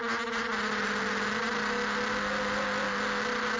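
Emax 250 Pro quadcopter's electric motors and propellers whining steadily, heard close from the onboard camera, over a dense rushing hiss. The pitch wavers slightly about halfway through as the throttle changes.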